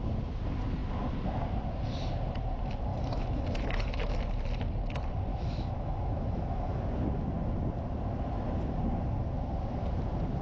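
Bicycle rolling on a gravel path, with steady wind rush over the microphone. A cluster of sharp clicks and rattles comes between about two and five seconds in.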